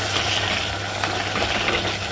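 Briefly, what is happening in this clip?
Beetroot curry in coconut milk simmering and sizzling in a clay pot.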